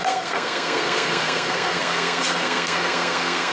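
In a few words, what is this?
hammer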